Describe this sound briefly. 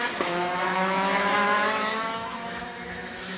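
Rally car engine at high revs, its note climbing steadily as it accelerates along the stage.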